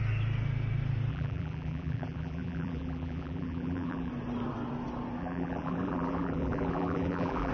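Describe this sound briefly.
Street traffic: road vehicles passing one after another over a steady low engine hum.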